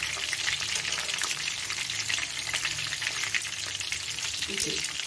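Thread chicken pieces shallow-frying in bubbling oil in a wok: a steady, dense crackling sizzle, with the pieces being turned over with tongs.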